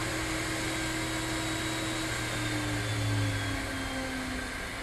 台北市立美術館, Taiwan - Environmental sounds
Birdsong, Traffic Sound